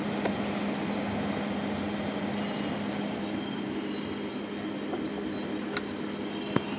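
Steady electrical hum and hiss from a switched-on 1200-watt power amplifier setup, with a few clicks as cables and plugs are handled.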